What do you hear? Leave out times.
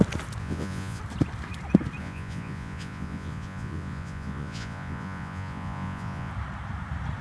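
Hoofbeats of a horse cantering on arena sand.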